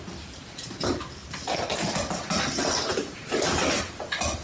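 A fingerboard clacking and tapping on a homemade cardboard ramp and the felt table top: a scattered run of light, short knocks, about eight in all.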